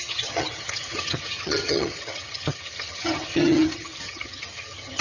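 Sliced onions, curry leaves and pounded ginger-garlic paste sizzling in hot oil in an aluminium pot while being sautéed. A metal spoon taps against the pot a few times, with one louder clank about three and a half seconds in.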